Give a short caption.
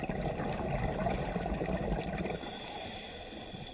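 A scuba diver breathing through a regulator underwater: a short hiss on each inhale.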